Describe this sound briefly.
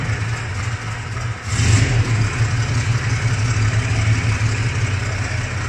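Car engine running.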